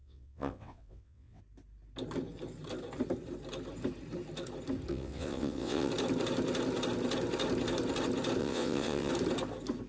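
Domestic electric sewing machine stitching a seam through two cotton fabric squares. It starts about two seconds in with a fast run of needle ticks, picks up speed and gets louder around five and a half seconds in, and stops near the end.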